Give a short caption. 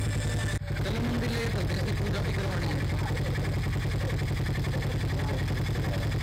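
Harley-Davidson X440's single-cylinder engine idling steadily close by, a loud even low drone, with people's voices over it.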